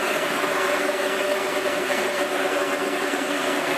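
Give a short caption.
Gigantic Genie four-headed concrete floor grinder and polisher running on concrete: a steady machine hum over an even grinding noise.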